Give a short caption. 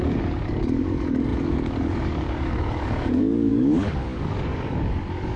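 Off-road trail motorbike engine running as it rides over a rough, muddy track, its revs shifting up and down.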